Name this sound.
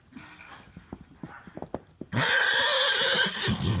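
horse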